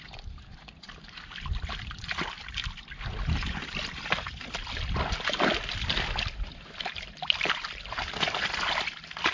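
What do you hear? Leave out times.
Shallow muddy water sloshing, splashing and trickling as hands and a woven basket work through a mud pool and catfish thrash in the shallows, with many short irregular splashes and dull thuds.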